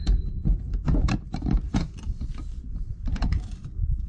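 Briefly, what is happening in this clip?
Irregular light metallic clicks and clinks of a Thule Elite G2 bike rack's aluminium frame and lower mounting fixing being handled and tightened by hand.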